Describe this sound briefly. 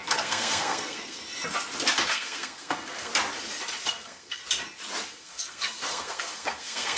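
Steel Acrow props clanking and clinking as they are carried, lifted and adjusted: repeated metal-on-metal knocks and rattles, with brief ringing at times.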